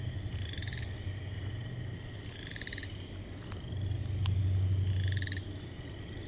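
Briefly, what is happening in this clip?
Night chorus of frogs.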